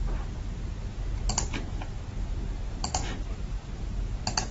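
Computer mouse clicking three times, about a second and a half apart, each a quick press-and-release, over a faint low hum.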